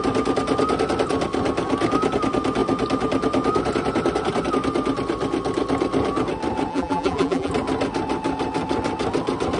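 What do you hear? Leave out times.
Brother PE800 embroidery machine stitching a design at speed: a fast, steady needle chatter under a motor whine that steps up and down in pitch as the hoop moves.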